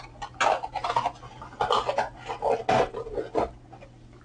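Plastic toy packaging and small accessories being handled: irregular light clicks and rustles, with a sharper click about three seconds in.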